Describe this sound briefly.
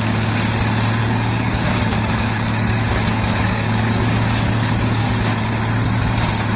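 Ford 300 inline-six engine of a Tarco Big-T-Vac leaf vacuum running steadily at work, with the rush of its fan drawing leaves in through the intake hose.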